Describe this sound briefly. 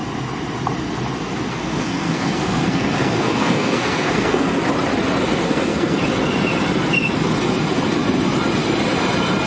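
Metre-gauge diesel locomotive and its train running past at close range.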